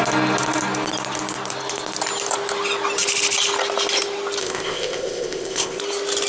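Light clicks and taps of curved PVC pipe pieces being handled and set down on a workbench, with a short scraping rustle about two and a half seconds in.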